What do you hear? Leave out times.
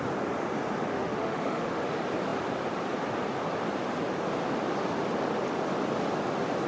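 Ocean surf breaking onto a sandy beach: a steady, continuous rush of waves.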